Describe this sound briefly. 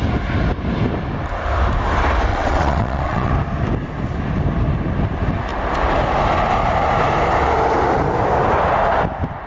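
Boeing 777-300ER's two GE90-115B turbofans running at takeoff thrust as the jet rolls past and climbs away.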